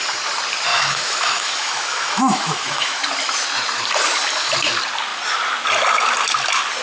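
A shallow, rocky stream trickling, with small splashes and knocks as hands and feet move through the water and over stones, busiest near the end. A single short pitched cry with a bending pitch stands out about two seconds in.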